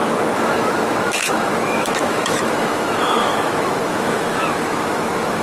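Steady outdoor waterside ambience with faint distant bird calls, broken by a few sharp clicks, the loudest about a second in and another about a second later.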